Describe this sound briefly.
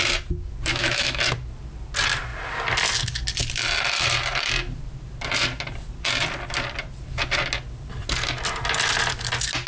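Plastic polyhedral dice clicking and rattling against each other and the wooden desk as they are scooped up, pushed around and set down in piles by hand, in irregular clusters of clicks with short pauses between.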